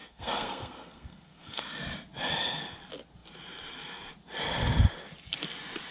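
A man breathing hard in a series of breaths, catching his breath after a strenuous hike, with the crinkle of a plastic drink-mix packet being handled and a low bump about four and a half seconds in.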